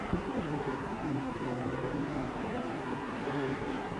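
Steady electric-fan hum in a room: a low, even drone with a few fixed tones and no change in level.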